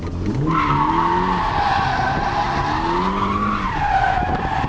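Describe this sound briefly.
Nissan S13's turbocharged SR20DE four-cylinder revving up and down through a drift, heard from inside the cabin.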